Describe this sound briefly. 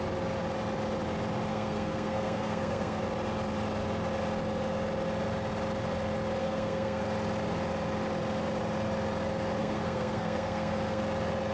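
Motorboat engine running steadily at cruising speed, with the rush of water and wind under it.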